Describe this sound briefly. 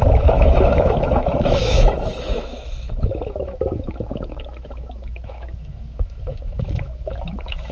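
Scuba regulator exhaust bubbles recorded underwater.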